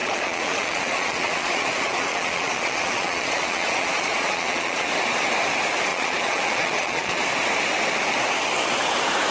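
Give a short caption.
Shallow river running over rocks and stones, a steady rush of water.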